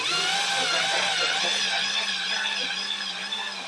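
A freshly rebuilt Maytag orbital washer transmission being run on test: a steady whirr with a higher whine that wavers up and down in pitch.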